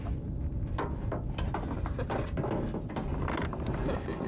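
Irregular taps, knocks and rattles as a fluke (summer flounder) is held down and flaps on a plastic measuring board, over a steady low rumble.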